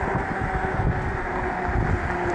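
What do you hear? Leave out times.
Electric bike's 1000 W hub motor and tyres humming on the road, a steady tone that slides slowly lower as the bike slows down. Wind buffets the microphone throughout.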